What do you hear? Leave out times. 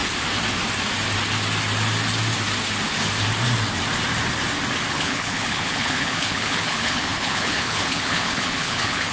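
Heavy rain pouring onto flooded pavement, a steady hiss.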